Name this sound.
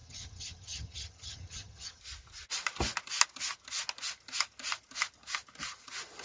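spray bottle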